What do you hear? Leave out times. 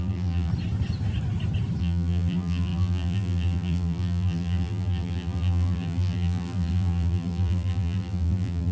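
Birds calling outdoors.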